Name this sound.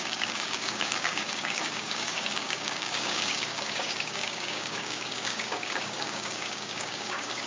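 deep fryer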